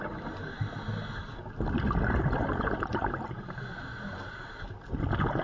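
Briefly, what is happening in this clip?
A scuba diver breathing through a regulator, heard underwater.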